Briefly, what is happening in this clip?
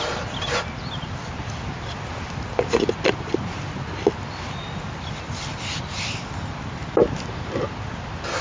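A hand scattering flour onto a wooden board and rubbing it across the wood in several soft swishes. A few sharp wooden knocks come in between.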